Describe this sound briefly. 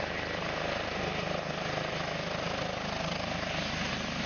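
Airbus twin-engine helicopters hovering low and close: steady rotor and turbine noise.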